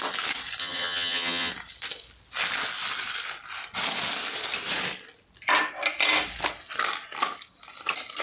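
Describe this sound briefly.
Plastic packaging, bubble wrap and a clear plastic bag, crinkled and pulled open by hand.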